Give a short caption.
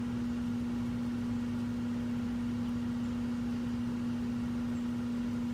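Steady low hum: one constant low tone with a faint higher overtone, unchanging throughout.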